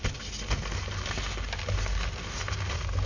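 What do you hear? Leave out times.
Powdery pressed oxichalk blocks being crushed and crumbled by hand: a steady run of crunches, crackles and scrapes with many small sharp snaps.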